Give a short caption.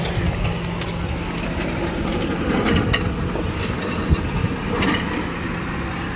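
Steady low outdoor rumble of wind on the microphone.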